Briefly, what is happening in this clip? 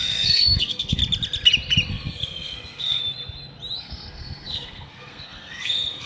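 Several wild birds calling at once.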